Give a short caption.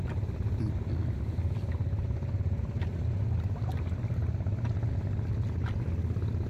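A steady low rumble throughout.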